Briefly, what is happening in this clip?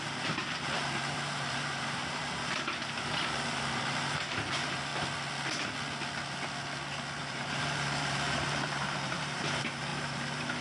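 Hitachi Zaxis 70 excavator's diesel engine running steadily while it works, with scattered clanks and knocks from its bucket and steel tracks as it spreads and levels loose soil.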